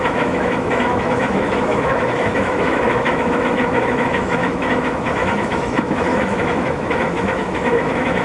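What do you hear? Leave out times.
Running noise heard inside a passenger car of an MTR East Rail line electric train travelling between stations: a steady whine over the rumble of wheels on rail, with a few single clicks from the track.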